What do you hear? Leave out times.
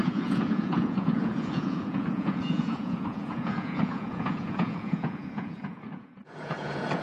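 Steam tank locomotive working a short passenger train, its steam exhaust over the rumble of the coaches on the rails.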